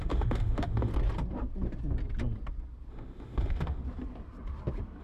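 Seatbelt buckles clicking and Jeep doors being opened as two people climb out, over a low engine rumble that dies away about two and a half seconds in. A loud thump about three and a half seconds in, as of a car door, and a last knock near the end.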